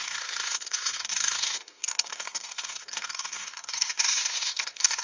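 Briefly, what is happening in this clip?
Thick rust scraped off a steel bayonet blade with a small scraper, flakes crunching away: a dense, continuous scratching.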